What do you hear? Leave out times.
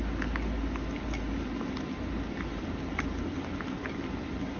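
A caracal eating raw salmon: wet chewing and licking sounds, with scattered small clicks, over a steady low background hum.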